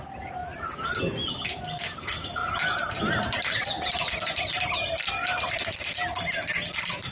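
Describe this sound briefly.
Mustard seeds crackling and popping in hot mustard oil in a karai.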